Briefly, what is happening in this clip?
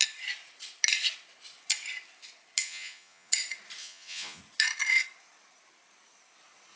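Frothed milk pouring softly into a mug of tea.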